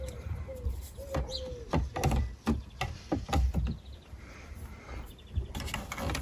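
Small plastic clicks and taps as scissors prise the hazard-switch panel out of a 1993 Honda Civic's plastic dashboard. In the first couple of seconds a bird's short falling call repeats several times.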